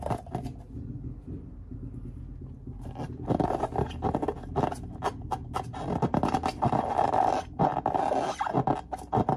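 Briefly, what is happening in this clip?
Hands rubbing and squeezing filled latex balloons. Rapid, squeaky rubbing strokes come in quick runs.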